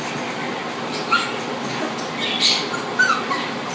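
A puppy giving a few short, high-pitched yips and whimpers while play-fighting with an older dog: one about a second in, then a cluster a little past the middle.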